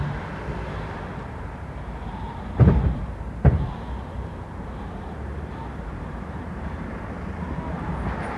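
City street background: a steady low rumble of traffic. It is broken by a dull thump at the start and two more at about two and a half and three seconds in.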